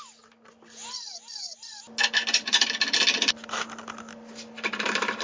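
Handheld rotary tool whining as it winds down and stops about half a second in. After a short gap, a rough, repeated rubbing and scraping as a wooden dresser foot is turned by hand onto its threaded stud in the leg bracket.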